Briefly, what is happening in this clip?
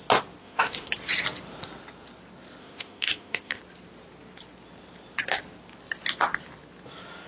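Rigid plastic card toploaders clicking and tapping against each other as a stack of them is handled and squared up. Sparse faint clicks.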